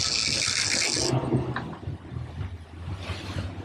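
Big-game trolling reel's clicker buzzing as line is pulled off by a striking small striped marlin, stopping abruptly after about a second; the outboard engines run steadily underneath.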